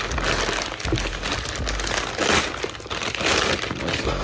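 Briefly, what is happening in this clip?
Plastic poly mailer bag crinkling and tearing as it is ripped open by hand, with a couple of sharper rips.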